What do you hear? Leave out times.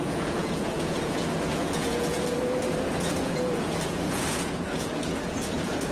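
Interior of a Volvo 7700 city bus under way: the Volvo D9C diesel engine and Voith automatic drivetrain running with a steady low hum and a whine that rises and falls in pitch as the bus speeds up and slows. Scattered short knocks and rattles come from the body and fittings over the road.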